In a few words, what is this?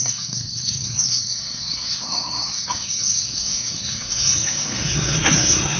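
insects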